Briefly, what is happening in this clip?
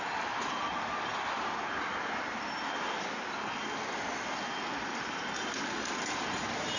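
Street traffic going by: a steady hum of road noise.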